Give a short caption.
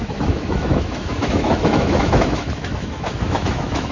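Passenger train running along the track: a steady rumble with the clickety-clack of wheels over rail joints, swelling and easing in loudness.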